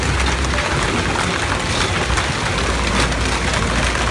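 Heavy storm downpour: a dense, steady hiss of rain with many sharp ticking impacts, over a continuous low rumble.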